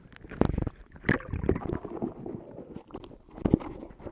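Muffled sloshing and gurgling of water with a few dull knocks, heard through an action camera's microphone dipped underwater beside a boat during a fish release.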